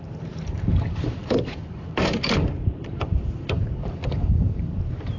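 Scattered sharp knocks and clicks aboard a fishing boat over a low steady rumble, the loudest knock about one and a half seconds in and a quick cluster of them about a second later.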